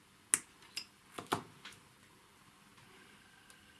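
Side cutters snipping the wire of a security seal: one sharp snap about half a second in, then several smaller metallic clicks as the cut wire and seal are handled.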